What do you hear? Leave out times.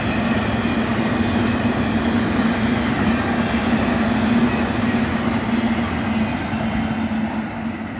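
Freight train's intermodal cars rolling past at speed: a loud, steady rush of steel wheels on rail with a constant hum underneath.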